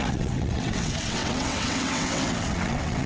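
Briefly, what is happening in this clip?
Formula offroad (torfæra) car's engine revving hard during a run, its pitch sweeping up and falling again and again.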